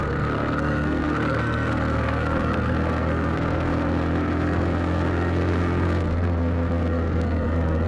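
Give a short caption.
An engine idling steadily and loudly, with no revving.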